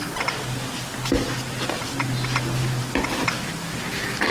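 Hands handling small objects on a tabletop in a quiet room: a few light knocks and clicks, the sharpest about a second in and a quick cluster near the end.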